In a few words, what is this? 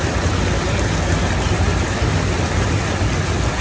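stream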